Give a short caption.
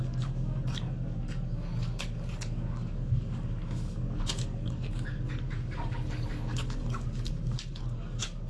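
Close-miked chewing with many short, wet mouth clicks and lip smacks, over a steady low hum.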